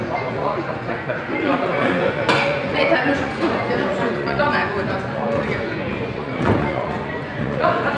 Hosingen, Luxemburg - Hosingen, nature park house, summer fair, beer tent
Auf dem Sommer-Familienfest des Naturpark Hauses in einem Bierzelt.
Der Klang von Stimmen. Im Hintergrund Klänge des Wasserorchesters.
At the summer family fair of the nature park house inside a beet tent. The sound of voices. In the background sounds of the water orchestra.